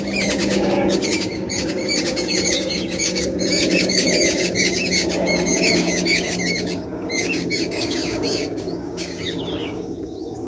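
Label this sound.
birds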